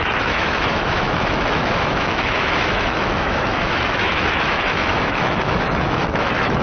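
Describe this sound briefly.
Steady wind rush over a helmet-mounted dash camera's microphone while riding a motorcycle at road speed.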